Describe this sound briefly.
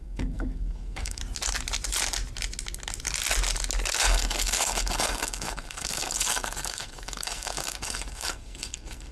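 The foil wrapper of a baseball card pack being torn open and crinkled by hand.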